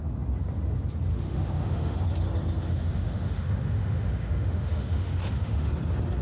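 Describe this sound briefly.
Steady low outdoor background rumble.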